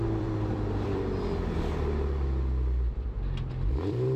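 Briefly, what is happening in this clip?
A 2001 Porsche 986 Boxster S's flat-six, heard right at its JanSpeed rear-box exhaust tip while driving.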